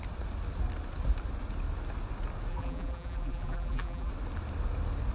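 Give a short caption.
Rain falling on wet pavement and leaves: a steady hiss with scattered drip ticks, over a low rumble.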